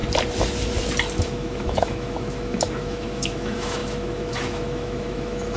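Fingers picking shredded cabbage out of a plastic tub and handling dishes: faint rustling and scattered light clicks, over a steady faint hum.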